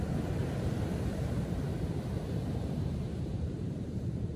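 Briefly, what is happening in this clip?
Ocean surf still heavy after a winter storm, crashing and rolling onto a sandy beach: a steady low rumble of breaking waves.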